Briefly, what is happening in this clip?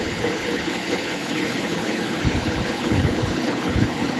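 Small plastic-bladed desk fans running: a steady whir of motor and blades with some low buffeting thumps.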